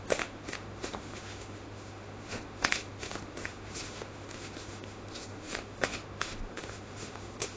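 A deck of tarot cards shuffled by hand: irregular sharp card snaps and slides, the loudest about two and a half seconds in, over a faint steady hum.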